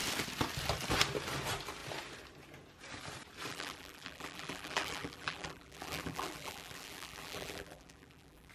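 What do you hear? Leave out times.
Cardboard box and bubble wrap being handled by hand, with irregular rustling and crinkling as the wrapped items are lifted out and turned over.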